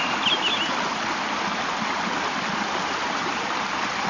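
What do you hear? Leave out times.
Steady water-like rushing, as of a running stream.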